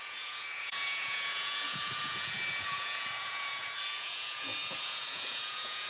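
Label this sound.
trim router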